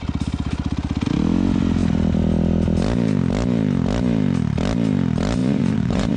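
Supermoto motorcycle engine running through a new aftermarket exhaust with a stainless silencer, carbon end cap and separate power-bomb chamber. It idles with distinct firing pulses, rises to a steady higher rev about one and a half seconds in, then is blipped about five times in quick succession, each rev rising and falling.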